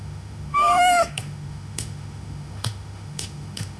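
A brief, high-pitched, wavering cry about a second in, followed by a handful of sharp clicks spaced roughly half a second to a second apart.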